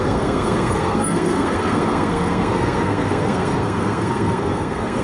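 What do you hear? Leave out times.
Eurotram low-floor electric tram running close by.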